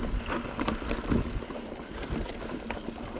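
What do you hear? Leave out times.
Rockrider XC900S mountain bike ridden over rough, rocky ground: a steady rumble of rolling noise, broken by repeated sharp knocks and rattles as the bike hits bumps.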